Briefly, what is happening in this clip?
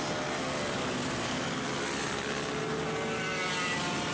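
Racing mini-bike engines revving hard as the bikes run through the corners, several at once. Their notes climb and drop again and again with throttle and gear changes as bikes pass close by and farther off.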